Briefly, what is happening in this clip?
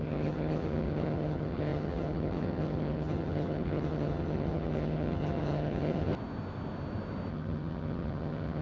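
Elevated 7 line subway train running on the steel el structure overhead, a loud steady rumble.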